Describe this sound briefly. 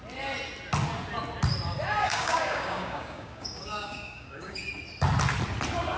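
A volleyball being struck again and again during rallies, each hit a sharp smack echoing around a large gym, with players and spectators shouting in between.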